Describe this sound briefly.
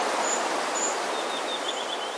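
Steady wind noise outdoors with small birds chirping over it, including a run of high, evenly spaced single notes.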